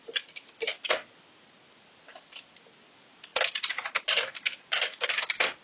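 A few separate clicks, then a quick run of keystrokes on a computer keyboard as a command is typed into a command prompt.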